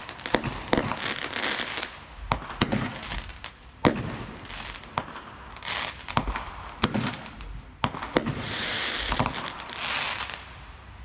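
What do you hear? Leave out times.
A home-made finale rack of consumer fireworks cakes and tubes firing.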